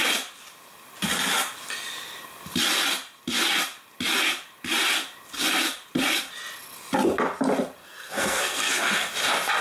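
Flat side of a trowel scraping thinset mortar across Kerdi-Board in about ten repeated strokes, pressing (keying) the mortar into the board's surface to improve the bond. A few sharper knocks come about six and a half seconds in.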